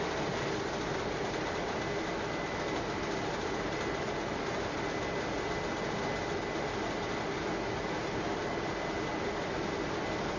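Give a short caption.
City bus idling, heard from inside the passenger cabin: a steady rumble with a thin, steady whine running through it.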